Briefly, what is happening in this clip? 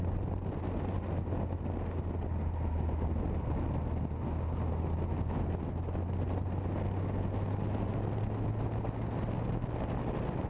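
Classic Mini's 1380cc four-cylinder engine droning steadily at cruising speed.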